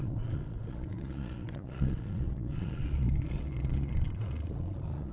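Boat engine idling steadily, with a single knock about two seconds in and a fast, fine ticking in the second half.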